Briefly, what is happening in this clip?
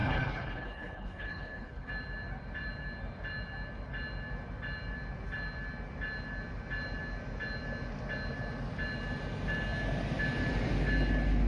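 White Pass & Yukon Route EMD diesel locomotive pulling its train away.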